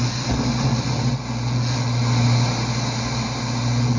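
Steady static hiss with a low hum from a Fisher 800-B tube receiver's speaker while its FM dial is turned between stations.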